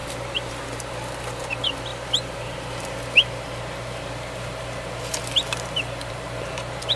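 Baby chicks peeping: short, high, upward-sliding cheeps, scattered singly and in little clusters of two or three, about a dozen in all.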